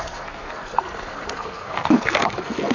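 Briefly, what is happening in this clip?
Shallow stream water running over stones, with small splashes and irregular plastic clicks as a plastic fish-keeping box is handled in the water.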